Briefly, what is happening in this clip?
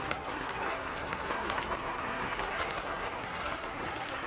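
Heavy rain falling on a city street.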